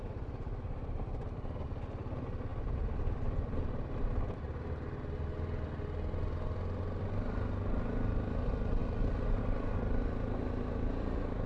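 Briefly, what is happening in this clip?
BMW G310GS's single-cylinder engine running as the motorcycle rolls along a rough gravel mountain track.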